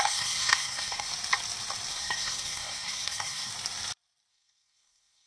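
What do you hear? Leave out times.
Chopped onions sizzling as they are scraped from a bowl into hot oil, with sharp crackles and the scrape and tap of a wooden spatula.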